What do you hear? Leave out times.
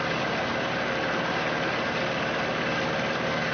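Boat engine running steadily at speed, a constant drone of steady tones over a rushing noise.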